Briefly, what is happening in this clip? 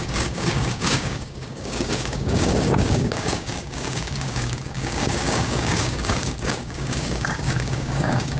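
Continuous crinkling and rustling of the sheeting under a baby as he shifts about on an exam table.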